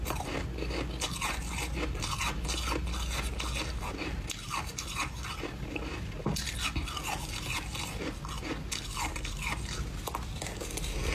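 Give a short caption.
Freezer frost being bitten and crunched, with a metal spoon scraping and scooping the frost from a glass dish; a dense, continuous run of small crunches.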